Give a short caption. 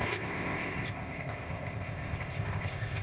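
Eddystone 840A valve shortwave receiver's loudspeaker output as the tuning knob is turned with no antenna connected: band noise and faint steady tones over a steady low hum, broken by scratchy crackles.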